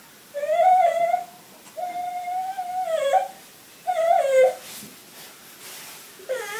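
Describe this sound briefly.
Baby whimpering and fussing in a string of about five high-pitched whiny calls with short pauses between them.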